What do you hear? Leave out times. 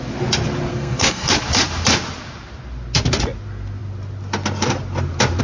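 Hammer tapping a steel pin through a punch into a short-shift plate: lighter taps.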